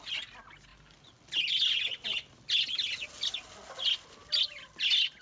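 Farmyard birds squawking and chirping in a rapid string of short, loud calls, starting about a second in.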